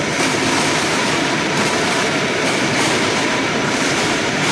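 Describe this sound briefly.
Apple processing machinery running: the conveyor elevator, washer and drum machines of a fruit-juice line make a steady, loud mechanical clatter with a faint steady hum.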